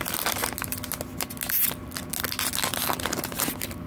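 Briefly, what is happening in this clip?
Foil wrapper of a Pokémon XY Evolutions booster pack crinkling and tearing as it is opened and the cards are pulled out.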